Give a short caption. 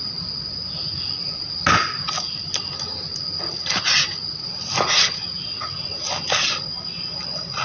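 A knife cutting raw beef on a cutting board.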